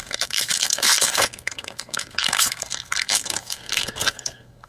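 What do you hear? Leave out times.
A foil trading-card pack wrapper being torn open and crinkled. A couple of single crackles come first.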